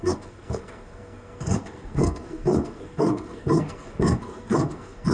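Fabric scissors snipping through fabric, a few scattered snips at first, then a steady run of about two snips a second.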